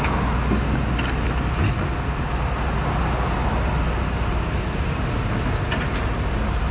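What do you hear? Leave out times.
Diesel engine of a John Deere 245G track excavator running steadily under load while the boom swings and the bucket works.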